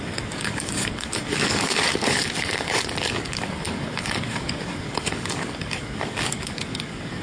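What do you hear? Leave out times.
Scissors snipping through a foil blind bag, the foil crinkling as it is cut open. It comes as faint, scattered bursts of crinkles and small snips with short pauses between them.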